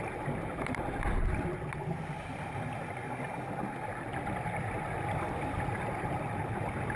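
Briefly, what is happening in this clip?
Muffled underwater ambience picked up through a diving camera's waterproof housing.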